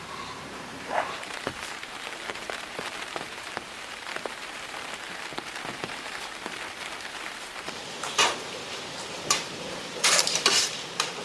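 Rain falling steadily, with irregular sharp taps and clicks that become louder and more frequent in the second half.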